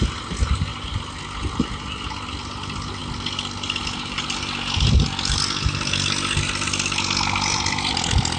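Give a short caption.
Indo Farm 2035 DI 35 hp tractor's diesel engine running steadily under load while it pulls a rotavator through flooded mud, growing louder as it approaches.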